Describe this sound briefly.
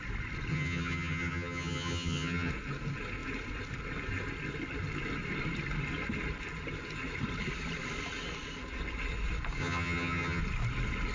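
Underwater sound picked up by the camera.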